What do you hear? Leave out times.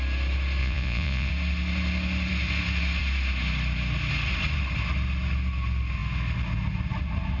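Race car engine heard from inside the cabin, running at falling revs as the car slows and shifts down a gear for slow corners. It is mostly a deep, steady drone, with a faint whine that rises and falls.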